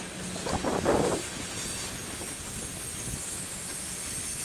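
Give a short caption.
Freight cars of a Union Pacific manifest train rolling past on a curve: a steady rumble and clatter of wheels on the rails.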